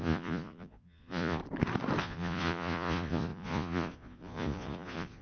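Takeaway food packaging being opened and handled close to the microphone: loud crinkling and rustling of paper and plastic, with a short pause about a second in, stopping shortly before the end.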